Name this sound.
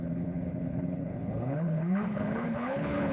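race car engine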